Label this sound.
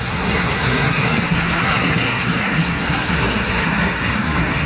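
subway train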